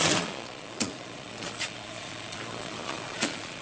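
Steel tool chest drawers being worked: a drawer slides shut with a short rush about a quarter second in, then a sharp clack about a second in and a few lighter clicks, over a steady low hum.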